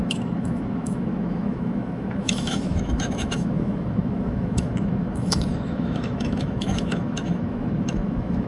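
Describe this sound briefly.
Small, irregular metallic clicks and scrapes of tweezers and a soldering iron tip against a typewriter's escapement dog as a broken tooth is soldered back on, over the steady hum of a fan.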